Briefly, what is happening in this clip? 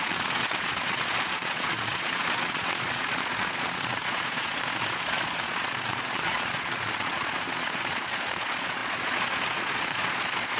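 Rain falling steadily, an even hiss of drops on the surfaces around.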